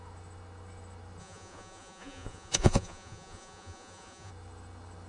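Steady low hum, with a quick run of a few sharp clicks about three seconds in.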